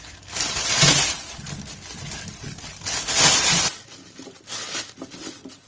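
Plastic roasting sleeve crinkling and rustling in several bursts as hands push potato wedges and apple pieces into it. The loudest bursts come about a second in and again after about three seconds.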